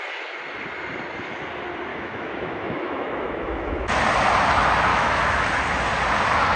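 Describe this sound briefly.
Jet engines of a Boeing 787 airliner at take-off thrust as it climbs out.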